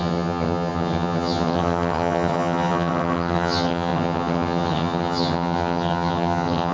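Steady rush of the flooding South Platte River pouring over a submerged walkway, with short, high bird chirps every second or so.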